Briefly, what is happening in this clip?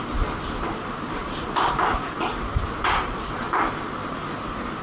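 Chalk writing on a chalkboard: a dozen or so short, irregular scratches and taps as the letters are formed.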